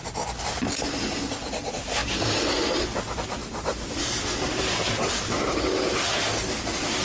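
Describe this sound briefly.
Pencil sketching on a paper sketch pad: quiet scratchy strokes in short runs, with a few sharp clicks along the way.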